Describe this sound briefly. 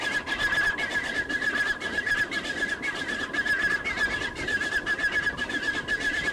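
Narrow-gauge 2-6-2T steam locomotive working hard up a long, steep grade, heard from an open carriage window: a continuous run of rapid exhaust beats and train noise, with a steady high-pitched whine throughout.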